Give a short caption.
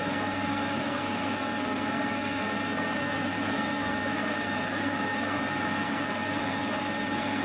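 Tefal ActiFry hot-air fryer running: a steady fan-and-motor hum with a constant high whine, as its hot-air fan blows and its stirring paddle turns the food.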